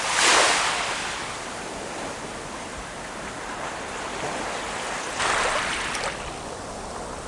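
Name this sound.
waves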